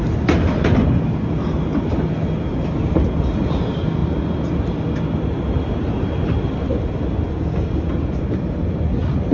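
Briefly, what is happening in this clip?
Metal scaffolding being climbed: scattered sharp metallic knocks and clanks over a steady low rumble.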